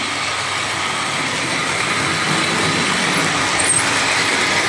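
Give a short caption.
Model train running on the layout: a steady whir of the model locomotive's motor and wheels on the rails, with a few brief clicks.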